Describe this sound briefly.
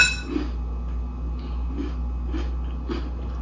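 Metal spoon on a glass cereal bowl.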